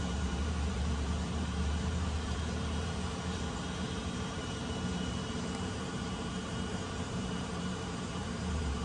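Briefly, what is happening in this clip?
City bus heard from inside the passenger cabin while underway: a steady engine and drivetrain hum with road noise.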